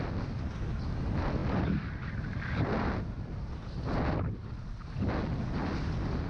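Wind buffeting the microphone of a skier's action camera during a fast descent, with the scrape of ski edges on packed snow swelling at each turn, about once a second.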